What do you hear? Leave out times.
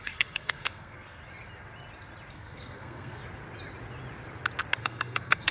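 A lure noise made to coax coyote pups out from their den under a shed.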